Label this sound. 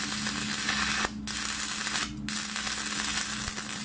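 welding arc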